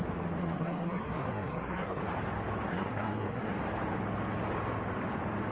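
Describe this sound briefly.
A boat's engine running with a steady low drone.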